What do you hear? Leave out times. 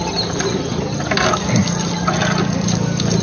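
Water spraying from a garden hose onto a motorcycle's bodywork, the stream hissing and splashing.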